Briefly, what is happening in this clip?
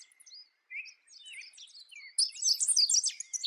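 Songbirds singing.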